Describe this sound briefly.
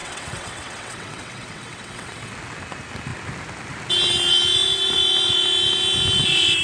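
Steady rain and traffic hiss on a wet road, broken by a vehicle horn.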